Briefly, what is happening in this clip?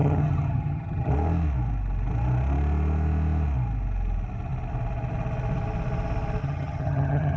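Piaggio Medley 150 scooter's single-cylinder engine running on the road, its pitch rising and falling as the throttle opens and closes.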